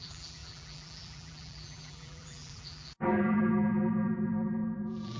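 Steady background noise with faint high chirps, then about three seconds in a single bell-like metallic tone rings out loudly and fades over about two seconds.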